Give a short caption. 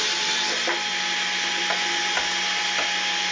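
Electric heat gun blowing steadily, a hiss with a steady whine. A few sharp wooden clicks and knocks come from the strip being set into the groove.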